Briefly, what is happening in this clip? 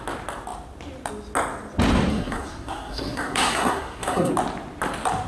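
Table tennis rallies: the ball clicks sharply off the paddles and bounces on the table in quick strings of clicks, with short pauses between points.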